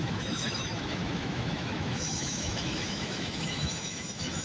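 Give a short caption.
Freight train of autorack cars rolling past, a steady rumble of wheels on rail.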